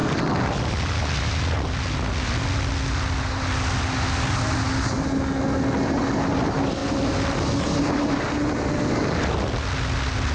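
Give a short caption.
Sport motorcycle engine running hard at speed, its note drifting up and down a few times as the throttle changes, under a heavy rush of wind.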